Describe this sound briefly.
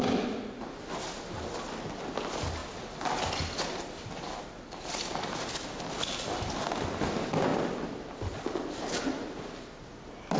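Aikido partner taken down onto a training mat and pinned.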